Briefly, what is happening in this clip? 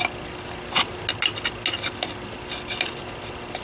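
Scraping, rubbing and light clicking of hands and a screwdriver working on an ATV's recoil starter housing and reel.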